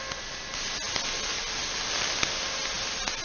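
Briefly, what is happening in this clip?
Steady static hiss on the audio channel of an EV800D FPV goggle's analog video receiver, with no sound carried over the link.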